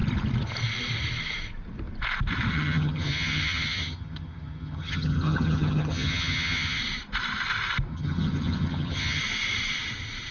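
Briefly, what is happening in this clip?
Scuba diver breathing underwater through a regulator.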